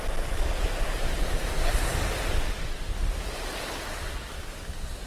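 Small waves breaking and washing up onto a sandy beach, with wind buffeting the microphone as a low rumble. The surf gets somewhat quieter in the last couple of seconds.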